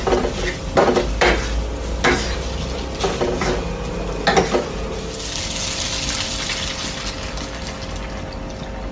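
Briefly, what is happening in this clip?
Tongs and a silicone spatula tossing fettuccine in a hot frying pan, knocking and scraping irregularly against the metal over a low sizzle.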